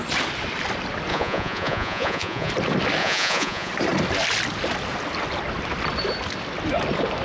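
Small waves lapping against a fishing boat's hull, with wind on the microphone. There are a couple of louder short splashes, about three and four and a half seconds in.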